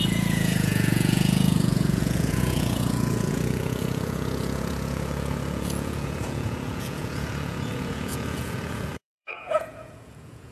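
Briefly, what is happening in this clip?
Street ambience with traffic noise and voices in the background, broken by two brief cuts to silence.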